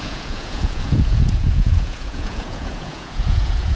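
Wind buffeting the microphone in uneven gusts, over the wash of sea waves breaking against rocky shore.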